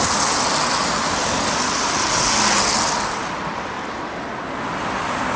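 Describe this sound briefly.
Highway traffic ambience: a steady stream of vehicles passing.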